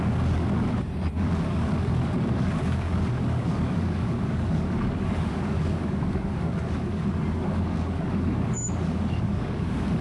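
Motorboat engine running steadily under way, a low, even drone with a rushing of wind and water over it.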